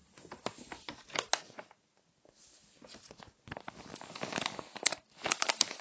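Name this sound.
paper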